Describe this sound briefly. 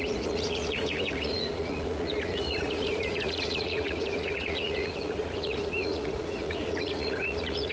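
Several birds calling throughout, a busy mix of chirps and rapid runs of repeated notes, over a steady low hum.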